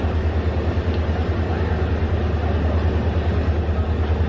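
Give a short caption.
Diesel locomotive of the Indian Railways WDP4 class hauling a passenger train slowly toward the listener, its engine giving a steady low drone with a rapid throb.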